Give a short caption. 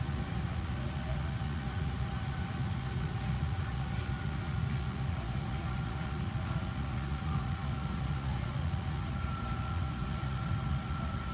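Steady low rumble of commercial kitchen noise, with a faint steady whine over it and a few light clicks.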